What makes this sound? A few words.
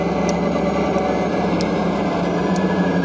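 truck engine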